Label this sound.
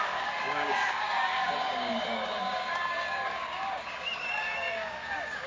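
crowd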